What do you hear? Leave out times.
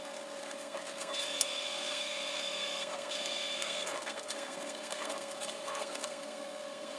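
Brother DCP-T710W ink tank printer running its initial cleaning cycle after its ink tanks were filled: a steady hum.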